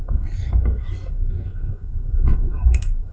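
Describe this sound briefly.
Stylus nib scratching across the screen of an XP-Pen Artist 15.6 Pro pen display in short sketching strokes, with a few sharp taps of the pen on the glass. A low rumble runs underneath.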